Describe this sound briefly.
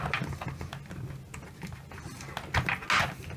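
Hands handling the plastic headrail and slats of a Venetian blind while fitting a small switch unit with two-sided tape: scattered plastic clicks, taps and rustling.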